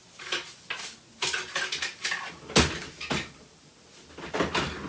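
Irregular knocks and clunks of cupboards and drawers being opened and shut, the loudest knock about three seconds in.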